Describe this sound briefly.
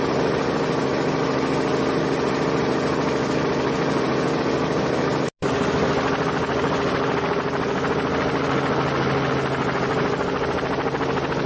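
Boeing CH-47 Chinook twin-turbine, tandem-rotor helicopter hovering, a steady drone of rotors and turbines with a few held tones.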